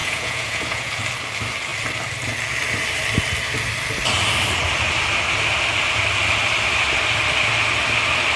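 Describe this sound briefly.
Chopped onions sizzling in hot oil in a pan.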